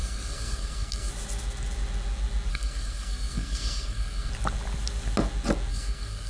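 Small objects handled on a wooden tabletop: a few faint clicks and taps, then two knocks close together a little under five and a half seconds in as a drinking glass is picked up and set back. A low steady hum underneath.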